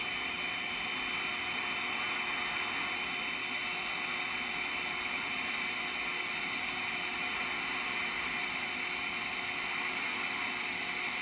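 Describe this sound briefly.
Steady hiss and buzz of a DC TIG welding arc with the shielding gas on, run without filler rod while the torch is raised and lowered to vary the gap between tungsten and metal.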